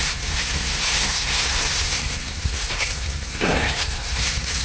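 Plastic bag and newspaper rustling and crinkling as banana-leaf food packets are handled and bagged, over a steady low rumble. A short voice sound comes about three and a half seconds in.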